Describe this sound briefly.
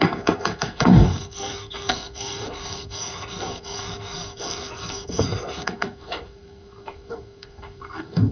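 Small metal hand vise holding a tiny watch-case part, worked back and forth on a flat plate: three sharp knocks.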